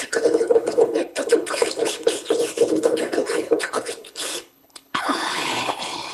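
A person making slurping and lapping drinking noises with the mouth to play a bear drinking from a cup: rapid wet smacking clicks over a voiced hum. After a short break comes a breathy hiss of about two seconds.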